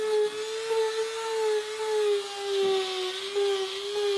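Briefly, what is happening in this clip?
Dremel rotary tool whining steadily as it carves wood-grain lines into a foam-mat shield, its pitch wavering slightly with the load.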